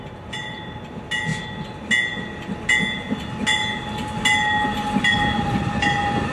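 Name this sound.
passenger train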